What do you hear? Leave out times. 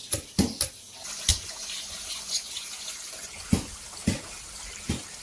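Water sloshing and dripping as roots are washed by hand in a metal basin, among a string of sharp knocks and clatters of utensils and food.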